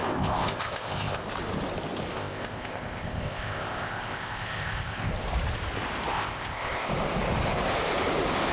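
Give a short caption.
Small ocean waves breaking and washing up a sandy beach.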